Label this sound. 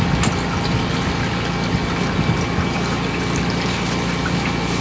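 pouring water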